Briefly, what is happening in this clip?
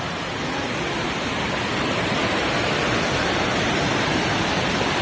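Water rushing over a stepped rock cascade into a pool.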